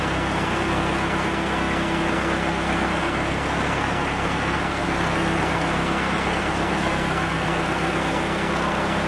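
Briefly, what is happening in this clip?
Massey Ferguson 300 tractor engine running steadily while it drives the backhoe hydraulics, its pitch shifting slightly as the boom is worked.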